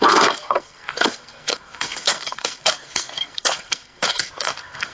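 Raw bone-in mutton being chopped, likely with a cleaver on wood: a quick, irregular series of sharp chops, about four a second.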